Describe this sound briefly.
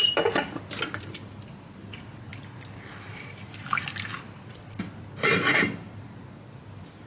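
Soup stirred in a stainless steel pot with a plastic spoon.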